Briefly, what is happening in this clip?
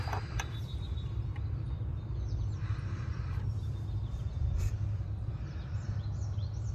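Honda B16A DOHC VTEC four-cylinder idling steadily, with its oil filler cap off.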